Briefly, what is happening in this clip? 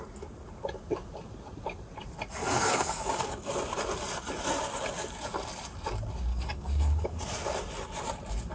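Close-up chewing and wet mouth sounds of a person eating a birria taco, with rustling of a paper napkin.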